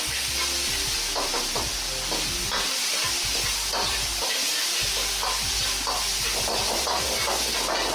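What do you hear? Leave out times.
Metal ladle stirring and scraping ground pork and chopped vegetables in a hot wok, in many quick, irregular strokes over a steady sizzle.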